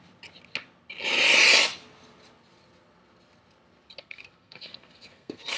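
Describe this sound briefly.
A D2 steel fixed-blade knife slicing through sheets of paper, with a rasping sound on each cut. Several short strokes come first.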